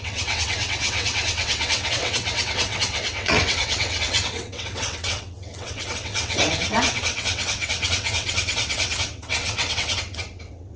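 A utensil scraping rapidly and continuously around a small saucepan as teff batter is stirred on the hob, with one sharp knock about three and a half seconds in. The scraping eases off shortly before the end.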